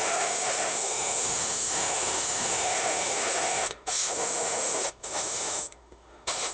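Airbrush spraying paint: a steady hiss for about four seconds, then three shorter bursts as the trigger is let off and pressed again.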